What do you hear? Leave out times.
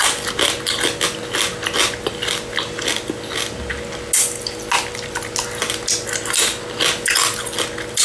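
Close-up chewing and biting of small whole crabs, their thin shells crunching and cracking in irregular sharp snaps with wet chewing between, over a faint steady hum.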